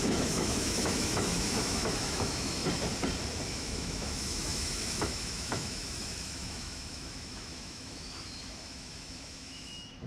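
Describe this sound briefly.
R68 subway train running over the track switches, its wheels rumbling and clacking on the rails.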